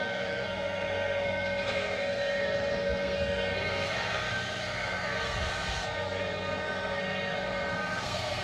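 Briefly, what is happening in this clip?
Mastercraft 4-inch belt and disc sander running: a steady motor whine made of several constant tones over a hum, with a few brief swells of hiss.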